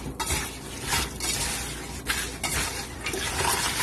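A hand mixing raw chicken feet in a little sauce inside a stainless steel pressure cooker pot: irregular wet, sloshing rustles as the feet are turned over, with a few sharper knocks of feet against the pot, the sharpest just before the end.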